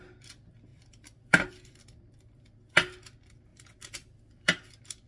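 Kitchen knife scoring a seitan loaf on a parchment-lined metal baking tray. Three sharp knocks about a second and a half apart as the blade strikes the tray, the first two with a short metallic ring, and fainter clicks between them.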